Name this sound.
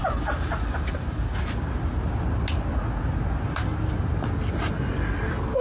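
man's voice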